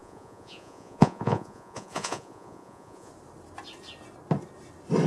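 A handful of light knocks and clunks from a small engine's painted sheet-metal gas tank being handled and turned over, the sharpest about half a second in, with a short scraping rustle near the end.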